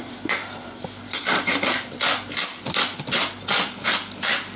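Hand pepper mill grinding peppercorns, twisted back and forth in a steady rhythm of short gritty grinding strokes, about three a second, starting about a second in.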